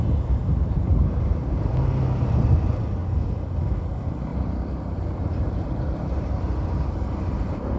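Motorcycle engine running steadily at cruising speed, heard from the rider's seat, with road and wind noise.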